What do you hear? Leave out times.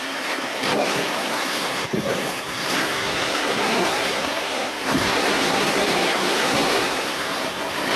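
Small sea waves breaking and washing over jetty rocks, with wind buffeting the microphone.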